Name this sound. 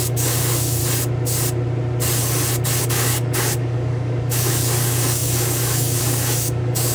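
airbrush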